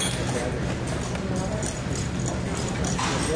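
Horse walking on soft arena dirt and stopping, over a steady low hum and background voices.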